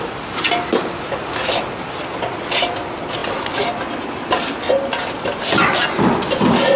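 Scattered light clinks and taps of hands and shoes on an aluminium extension ladder's rails and rungs during a climb down, a few with a brief metallic ring. The knocks come closer together and louder near the end.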